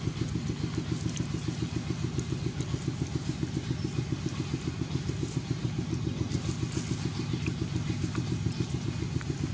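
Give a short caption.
A small engine running steadily, with a fast, even low throb.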